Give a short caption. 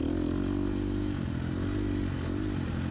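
KTM 250 XC-F single-cylinder four-stroke off-road motorcycle engine running under load.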